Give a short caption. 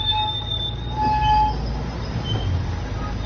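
Loaded stone hopper wagons rolling slowly on quarry track, their wheels squealing in several high-pitched tones that come and go over a low rolling rumble.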